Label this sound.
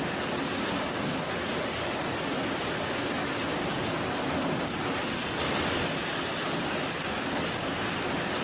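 rain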